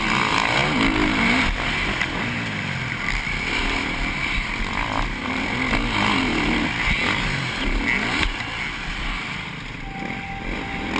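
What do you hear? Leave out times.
TM MX450Fi 450cc four-stroke single-cylinder motocross engine at race pace, revving up and dropping back again and again as the bike is ridden through corners and straights, heard from the rider's helmet camera.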